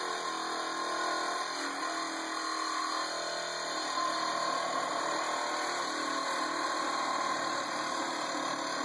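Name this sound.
reciprocating saw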